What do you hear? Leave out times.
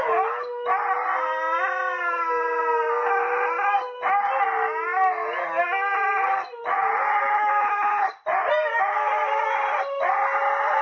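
Huskies howling.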